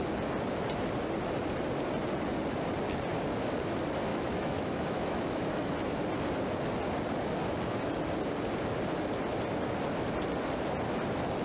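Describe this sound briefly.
Powerboat running at speed: an even, unbroken roar of its engines mixed with water rushing past the hull.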